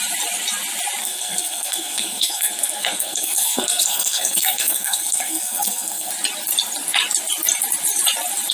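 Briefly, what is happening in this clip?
Battered cauliflower and potato pakoras deep-frying in hot oil in a kadhai.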